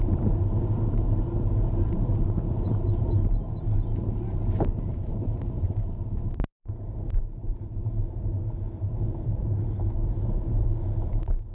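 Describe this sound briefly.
Steady low rumble of a bicycle rolling on pavement, with tyre and wind noise picked up by a camera mounted on the bike or rider.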